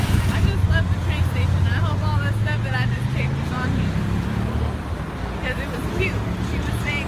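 Road traffic on a busy street: a steady low engine drone from passing vehicles, with voices talking over it.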